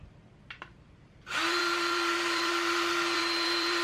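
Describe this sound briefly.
Ryobi cordless drill spinning a cone rotary file inside a schedule 80 PVC elbow, grinding off the elbow's sharp inner edge: a steady whine with a grinding hiss.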